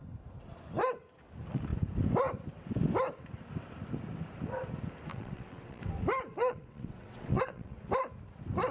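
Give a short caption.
A dog barking repeatedly in two runs of short barks, over a low engine rumble from a car.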